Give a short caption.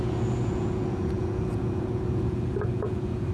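A steady background hum with a faint held tone.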